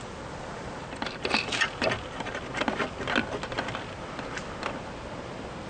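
Light clicks and scrapes as a surge protector is fitted into the knockout hole of a metal combiner box and its wires are pulled through. The sharpest click comes about two seconds in, and the handling noise dies away after about five seconds.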